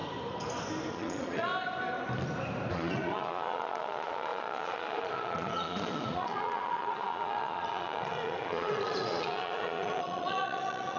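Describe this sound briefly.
Live indoor futsal: players' shouts and calls mixed with sharp thuds of the ball being kicked and bouncing on the court, echoing in a large sports hall.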